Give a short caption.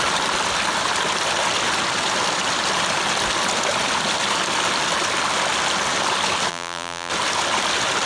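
Shallow rocky stream running over boulders and pebbles: a steady rush of water through small riffles between the rocks, even and unchanging throughout.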